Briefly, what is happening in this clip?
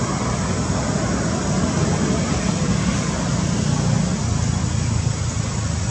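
Steady outdoor background noise: a low, wavering rumble with an even hiss above it, and no distinct calls or knocks.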